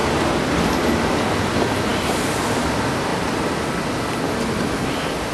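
A steady rushing noise with an uneven low rumble: wind buffeting the camera microphone as the camera is carried along.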